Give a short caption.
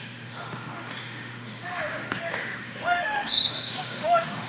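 Indoor volleyball play in a large hall: a series of sharp hits as the ball is struck and bounces on the court, among indistinct shouts and voices of the players, over a steady low hum.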